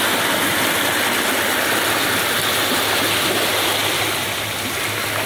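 Sea waves washing on the shore, a steady rushing that slowly fades as a wave draws back.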